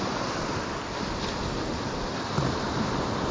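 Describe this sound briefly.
Ocean surf breaking and washing up a beach, with wind buffeting the microphone.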